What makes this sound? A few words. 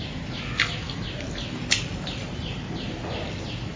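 bird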